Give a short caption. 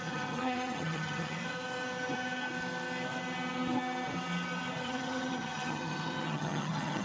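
MechaPlus Pro Basic 10-05 CNC router milling 2 mm FR4 glass-fibre sheet, its spindle running at 20,000 rpm with a 2 mm diamond-cut carbide cutter, and the dust extraction running. It makes a steady machine whine with several held tones.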